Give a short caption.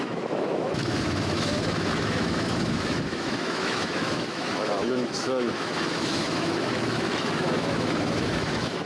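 Wind buffeting the microphone outdoors, a rushing rumble over the murmur of a gathered crowd's voices.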